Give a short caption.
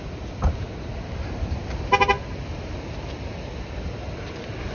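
Steady wind and ocean surf noise.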